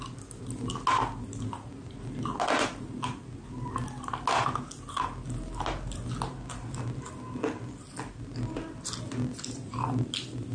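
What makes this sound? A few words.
chewing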